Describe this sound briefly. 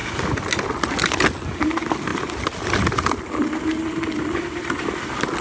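Dualtron Ultra electric scooter riding over a rough dirt trail: tyres rolling over dirt and dry leaves with a steady rumble, the scooter rattling and knocking over bumps many times, and a low hum that comes and goes.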